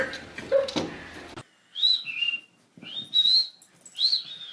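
Three high whistled notes, each sliding up and then down, about a second apart in the second half. Before them comes a short stretch of voice and noise that cuts off abruptly.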